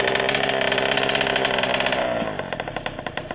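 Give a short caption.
Dirt bike engines. A KTM 50 mini bike's small two-stroke engine runs at steady revs.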